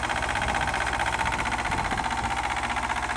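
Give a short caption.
Engine of a tracked portable drill rig running steadily under hydraulic load.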